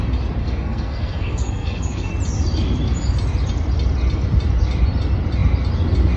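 Small birds chirping, with short high calls and a quick rising glide about two seconds in, over a steady low background rumble.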